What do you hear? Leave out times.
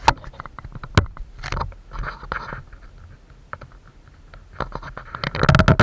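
Camera and mount on a motorcycle being jostled: scattered sharp clicks and knocks with short scraping rattles.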